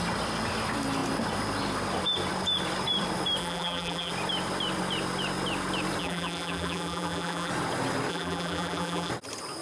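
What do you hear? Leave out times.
A boat's motor idles steadily, low and even, while a bird gives a descending run of about a dozen short, quickening notes.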